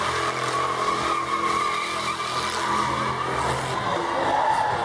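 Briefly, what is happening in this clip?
A car's engine held at high revs in a burnout, its spinning rear tyres squealing against the pavement.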